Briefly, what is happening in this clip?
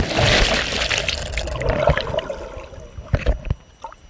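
A swimmer plunging into lake water.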